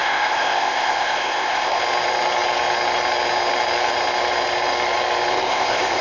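KitchenAid Ultra Power Plus stand mixer running steadily, its flat beater turning through thick banana bread batter.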